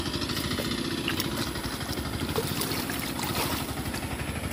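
A small engine running steadily with a fast, even putter, with a few faint clicks over it.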